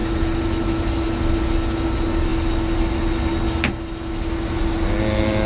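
Steady rumble and hum of running grain-bin machinery and an idling engine, with a constant tone throughout. A single sharp click comes about three and a half seconds in.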